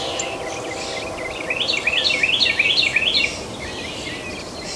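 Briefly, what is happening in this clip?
Wild birds singing: thin downward-sliding whistles.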